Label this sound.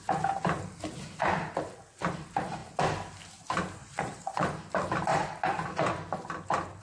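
spatula in pan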